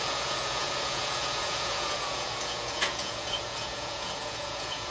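Steady fan-like mechanical hum, with a faint tone falling slowly over the first few seconds and a single sharp click about three seconds in.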